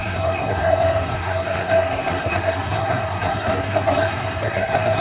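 Diesel locomotive hauling a passenger train slowly toward the listener: steady engine drone with a steady ringing tone over it and faint repeated ticks.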